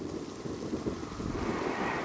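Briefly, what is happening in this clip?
RBDe 560 'Domino' electric multiple unit running along the line: a steady, noisy rumble of wheels on the rails that grows louder.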